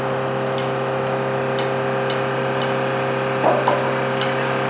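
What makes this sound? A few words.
aircraft jack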